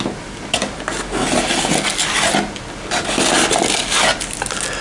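Hands rummaging inside a cardboard accessory box: cardboard and packaging rustling and scraping, with several sharp clicks, from about a second in until near the end.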